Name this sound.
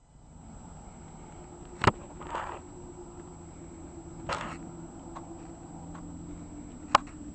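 outdoor ambience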